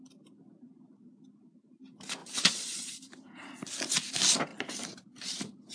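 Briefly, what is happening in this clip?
Sheets of paper rustling and sliding as they are handled, in several short bursts with quiet gaps between.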